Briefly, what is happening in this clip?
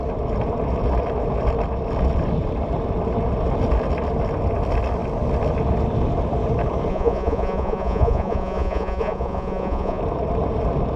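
A bicycle rolling along a paved road, heard from a handlebar-mounted camera: a steady road and tyre rumble with rattling.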